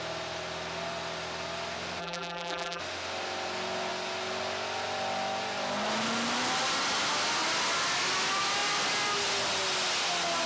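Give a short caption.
Supercharged 6.2 L LT1 V8 of a 2018 Corvette Grand Sport, with an aggressive cam and long-tube headers, running on a chassis dyno.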